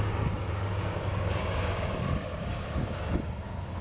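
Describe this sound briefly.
Twin-turboprop airliner passing low on its landing approach.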